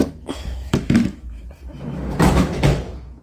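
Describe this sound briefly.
Handling sounds: a run of knocks, bumps and rustles as things are moved about, with a door being opened and shut, over the low rumble of a handheld microphone being moved.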